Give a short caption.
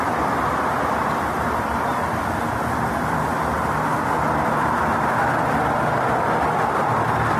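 Outdoor background noise.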